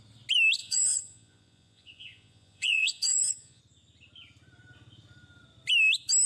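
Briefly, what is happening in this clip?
Orange-headed thrush singing.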